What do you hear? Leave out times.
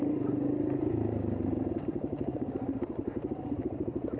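An engine running steadily, with scattered clicks and clatter.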